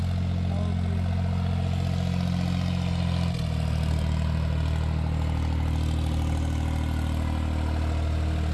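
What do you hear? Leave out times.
New Holland 3600 tractor's three-cylinder diesel engine running steadily at low revs.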